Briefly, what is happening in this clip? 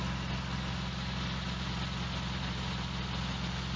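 Old farm tractor engine running steadily, belted to a circular sawmill.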